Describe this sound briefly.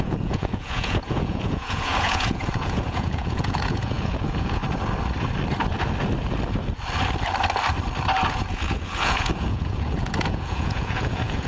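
Mountain bike riding a dirt singletrack, heard from a bike-mounted camera: steady wind rush on the microphone and the rumble of the knobby front tyre on the trail, with frequent knocks and rattles from bumps.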